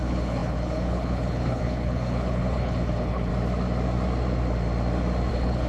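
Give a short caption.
JCB backhoe loader's diesel engine working under load as the machine pushes soil and tree debris with its front bucket. It runs with a steady note that wavers slightly in pitch and grows gradually louder as the machine comes closer.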